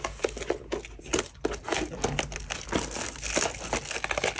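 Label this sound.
plastic wrap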